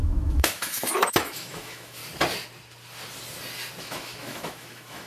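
A low rumbling drone cuts off abruptly under a second in. Then bedding rustles, with scattered sharp knocks and thumps, as someone thrashes about on a bed in blankets and pillows.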